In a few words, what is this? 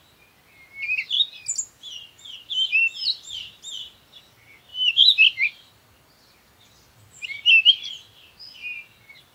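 songbird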